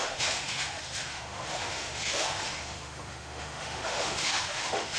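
Foot treading laundry in a bucket of soapy water: water splashing and sloshing in an irregular run of splashes as the clothes are stamped down.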